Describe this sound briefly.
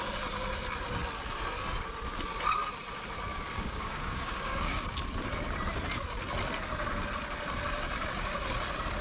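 Stock Sur-Ron electric dirt bike riding downhill on a dirt trail: its motor whine wavers up and down with speed over a steady low rumble of wind and rough ground.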